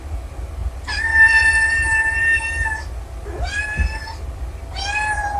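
Kittens meowing three times: a long meow held at a steady pitch for about two seconds, then two shorter meows, the first of them rising in pitch at its start.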